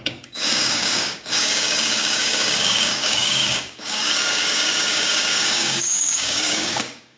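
Electric power drill with a twist bit enlarging a hole in metal, running steadily in three stretches with short breaks about one and a half and three and a half seconds in, and stopping sharply near the end. A few light clicks come before it starts.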